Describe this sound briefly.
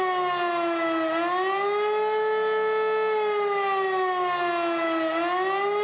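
E57 electric rotor siren sounding the wailing public-warning signal.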